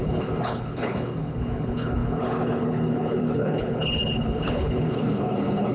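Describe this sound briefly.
Elevator car running: a steady mechanical hum and rumble with rattling from the cab.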